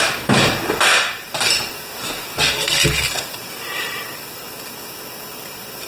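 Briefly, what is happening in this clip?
Short rustles and knocks of things being handled on a workbench.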